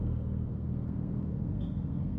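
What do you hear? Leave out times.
Suzuki Hayabusa's inline-four engine running at low speed, ridden through city traffic. Several short horn toots from the surrounding traffic sound over it.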